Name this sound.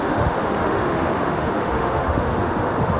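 surf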